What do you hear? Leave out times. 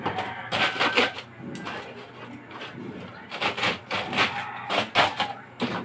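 A metal rod stabbing and chipping ice packed around the canister of a traditional ice cream tub.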